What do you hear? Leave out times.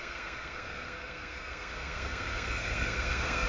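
Suzuki RF400's inline-four engine pulling the bike along under way, heard with heavy wind rumble on the camera microphone.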